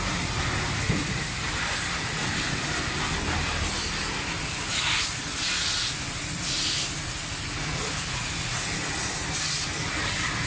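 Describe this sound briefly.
Water spraying from a hose nozzle onto a mountain bike.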